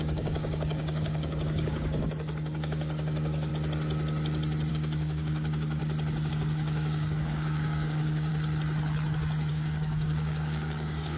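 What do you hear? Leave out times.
Bell 47G-3B-2 helicopter in a low hover, its piston engine and two-blade main rotor running with one steady, even drone.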